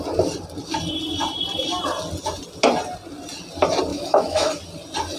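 A wooden spatula stirring crumbly dry-roasted semolina and grated raw potato in a non-stick frying pan as sugar is mixed in. It makes a soft scraping rustle with a few sharp knocks against the pan; the loudest comes about two and a half seconds in, and another about a second and a half later.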